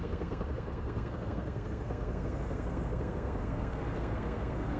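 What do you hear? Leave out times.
Paramotor engine and propeller droning steadily in flight.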